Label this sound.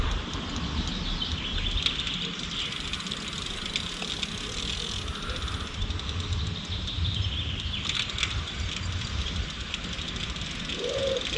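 dove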